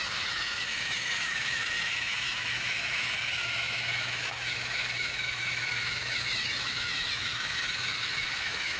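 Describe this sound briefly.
Battery-powered TrackMaster toy train running on plastic track: a steady mechanical rattle with a high whir from its small motor.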